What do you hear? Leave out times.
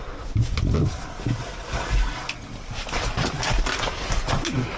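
Loose rock and gravel crunching, clattering and scraping as someone scrambles over rubble, in irregular knocks and shuffles.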